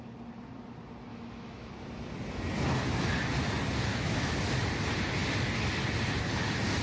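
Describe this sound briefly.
A Shinkansen train running past the platform at speed.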